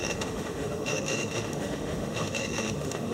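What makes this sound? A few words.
model train motor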